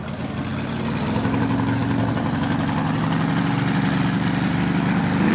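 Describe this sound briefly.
Lifted mud truck engines running under load through deep mud.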